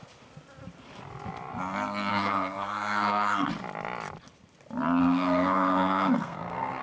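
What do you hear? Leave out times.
African buffalo bellowing in distress while lions attack it.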